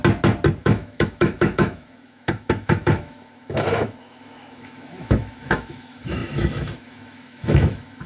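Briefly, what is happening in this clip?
Hammer blows on the metal casing of a Zündapp KS 600 motorcycle gearbox during disassembly.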